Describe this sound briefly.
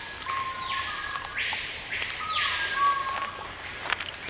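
Rainforest ambience: a steady high-pitched insect drone.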